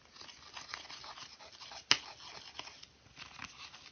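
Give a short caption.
Glossy slime being mixed and worked, in irregular bursts of soft, sticky noise with sharp little clicks, broken by a few short pauses.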